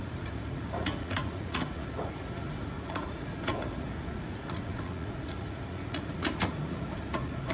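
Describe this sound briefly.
Irregular light metallic clicks and taps of a hand tool running nuts down onto the studs of a billet fuel-tank flange, over a steady low hum.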